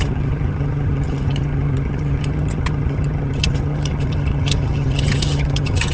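Light crinkling and scattered small clicks of a smartphone's protective plastic wrap and its cardboard box tray as the phone is lifted out and handled, over a steady low hum.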